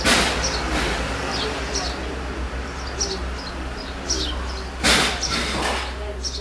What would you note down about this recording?
Sitting under the metal shelter on Platform 1 at 7am. Baby sparrows making a noise, two women chatting about 20 feet to the right. Builders are working on the Brewery Square development behind; you can hear the machinery, banging, reversing beeps. A train from London Waterloo to Weymouth pulls up at platform 2, then leaves.